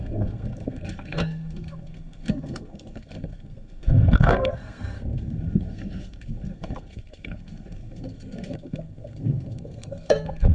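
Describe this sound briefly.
Scuba diver's regulator breathing underwater.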